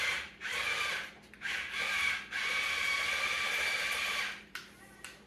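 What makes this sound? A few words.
toy motor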